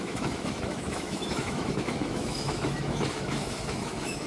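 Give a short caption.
Diesel-hauled passenger train rolling along, heard from an open coach window.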